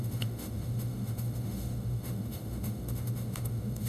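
Pencil writing on lined notebook paper, a soft scratching. Near the end comes one sharp click as the pencil lead snaps from being pressed too hard.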